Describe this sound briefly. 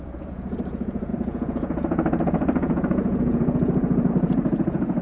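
Boeing Chinook HC2 tandem-rotor helicopter flying low overhead: a rapid, even beat of its twin rotors over the engine noise.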